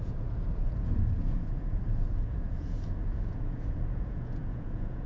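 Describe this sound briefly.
2022 Mazda3's 2.0-litre SKYACTIV-G four-cylinder engine running at low speed, with a steady low rumble of engine and tyre noise. A few faint clicks come through now and then.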